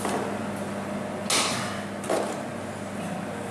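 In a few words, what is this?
welder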